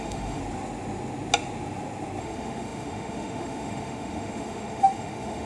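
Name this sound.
milk pitcher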